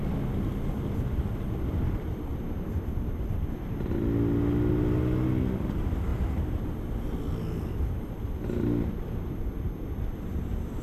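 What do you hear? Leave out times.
Classic Vespa scooter's two-stroke single-cylinder engine running on the move, with a heavy rushing noise, starting after a moment of silence.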